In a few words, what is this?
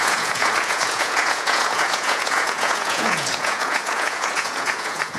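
applause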